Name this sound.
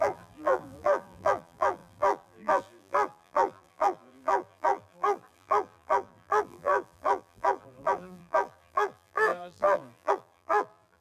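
dog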